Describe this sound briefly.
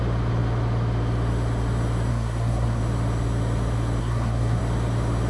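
Steady drone of a Cirrus SR20 single-engine airplane's engine and propeller heard from the cockpit in level flight, with a strong low hum.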